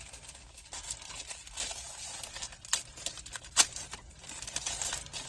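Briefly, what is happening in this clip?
Plastic packaging crinkling and rustling as a new drone is unwrapped from its protective bag by hand, with a couple of sharp clicks. A low steady hum runs underneath.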